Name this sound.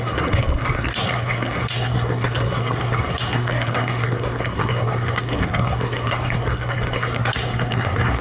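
simmering sauce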